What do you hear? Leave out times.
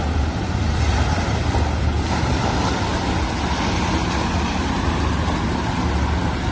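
Water splashing and rushing as a small electric delivery van wades through a pool, growing louder as it comes close, over a steady low rumble.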